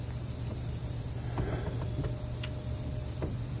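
A few faint, scattered light ticks of a 2010 Ford Ranger 2.3L engine's timing chain as a finger presses it down between the cam sprockets to check its slack, which the owner fears is enough for it to skip a link. Under them is a low steady hum.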